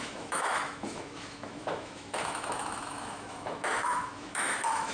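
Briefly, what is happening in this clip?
A table tennis ball clicking in a string of sharp pings, in quick groups of two or three. It bounces on the table and is struck by the bats as balls are fed one at a time and hit back with forehand drives.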